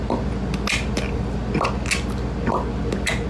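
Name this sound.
clicks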